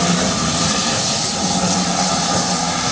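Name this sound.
hiss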